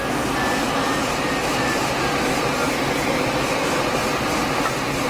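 Steady rushing airflow and cockpit noise inside a light aircraft in flight, with a few faint short high beeps in the first couple of seconds.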